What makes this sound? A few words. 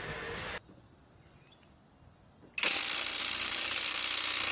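power wrench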